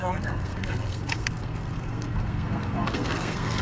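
River water sloshing around a wading angler's legs, under a steady wind rumble on the microphone, with brief voices and a few small clicks; a louder rush of water at the very end.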